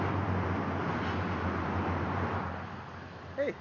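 Road traffic going by on a rain-wet road: a loud tyre hiss that fades away after about two and a half seconds. A short voice sound comes near the end.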